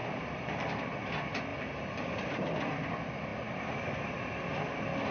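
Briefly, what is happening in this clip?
Diesel excavator with a log grapple running steadily while loading pulpwood, with scattered knocks and clatters of logs being dropped and bumped onto the pile, about seven loud knocks spread through.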